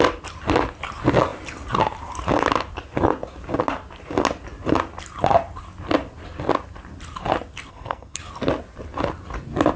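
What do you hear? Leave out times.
Thick slate pencil being bitten and chewed.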